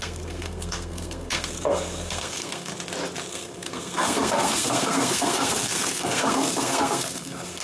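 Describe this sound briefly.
Snow peas sizzling in hot oil in a wok, starting with a burst as they hit the pan, with the clicks and scrapes of a spatula stirring them against the wok.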